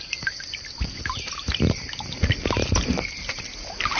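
Water dripping and trickling, with small splashes and a few dull knocks as a prawn trap is handled in shallow water; the loudest knock comes about three seconds in. A faint steady high whine runs underneath.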